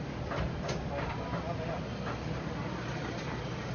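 A cleaver chopping roast meat on a wooden chopping block: about half a dozen sharp chops at uneven intervals, over a steady low rumble of street traffic.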